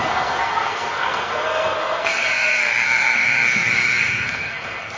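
Gymnasium scoreboard buzzer sounding the end of the first quarter of a basketball game: one steady high-pitched blast of about two seconds, starting about two seconds in and fading out. Before it, gym noise with voices and a ball bouncing on the hardwood.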